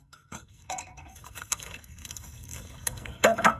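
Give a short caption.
Hand tools and metal engine parts clinking and clanking.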